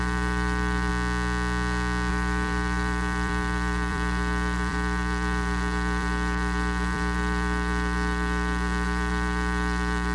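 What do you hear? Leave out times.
Steady electrical mains hum: an unchanging buzz with many overtones.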